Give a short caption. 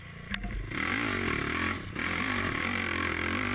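Honda quad's engine revving up and falling back again and again as it is ridden hard along a rough, rutted trail, with clattering from the machine and a few sharp knocks.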